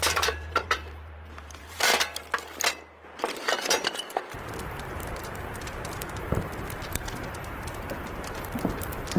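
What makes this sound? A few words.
wood fire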